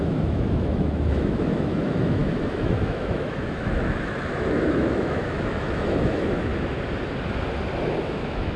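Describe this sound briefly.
Ocean surf breaking and washing over sandstone rock ledges in a steady rushing roar.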